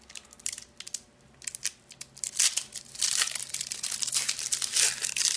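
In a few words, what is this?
card pack wrapper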